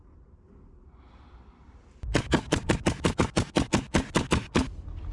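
Pneumatic finish nailer firing a quick run of about seventeen shots, six or seven a second, fastening a half-inch plywood side panel to the console frame. The shots start about two seconds in and stop shortly before the end.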